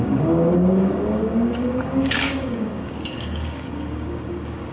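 A man's drawn-out wordless 'mmm', wavering in pitch, then one short crisp crunch about halfway through and quieter eating as he bites into a folded slice of pizza.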